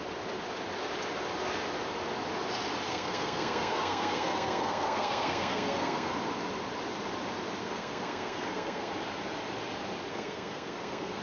Soundscapes > Other
An evening recording from a semi-open window perspective.